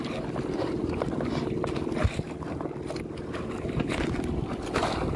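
Small outrigger fishing boat's engine running steadily under way, with a single knock about two seconds in.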